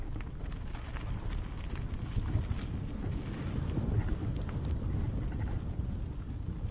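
Wind rumbling on an action camera's microphone while riding a bicycle down a dirt forest trail, with tyre noise and scattered small knocks and rattles over bumps.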